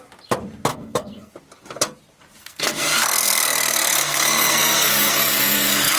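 Rubber mallet knocking a stainless steel vent outlet into a hole in a bus floor, a handful of sharp knocks over the first two seconds. Then a cordless drill runs steadily for about four seconds at the vent's flange, fastening the vent in place.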